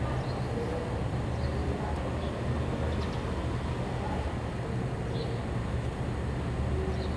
Liuqiu Township, Taiwan - Near the harbor
Near the harbor, In the square in front of the temple, Cruises and Yachts, Whistle sound
Zoom H2n MS +XY
Pingtung County, Taiwan, 1 November, 09:03